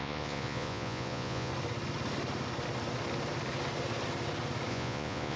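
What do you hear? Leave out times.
ATV (quad bike) engine running steadily under way over a rough dirt trail, with a broad rushing noise over it.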